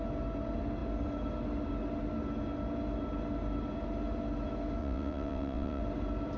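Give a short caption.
Bizon combine harvester's engine running steadily as the machine drives along a road.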